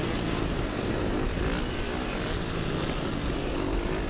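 Dirt bike engine running under throttle while being ridden, its pitch rising and falling, with other quad and dirt bike engines around it.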